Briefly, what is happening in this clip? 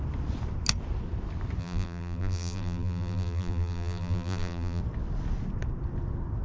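Wind on the microphone and choppy water lapping around a small fishing boat, with scattered light clicks.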